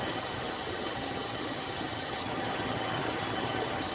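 Laser decapping machine running as its laser burns away the plastic package of an integrated circuit: a steady machine hiss whose high part cuts out about two and a half seconds in and comes back near the end.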